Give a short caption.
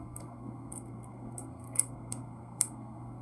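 Steel needle driver and tissue forceps clicking as a needle and suture are worked through a silicone suture pad: irregular short sharp clicks.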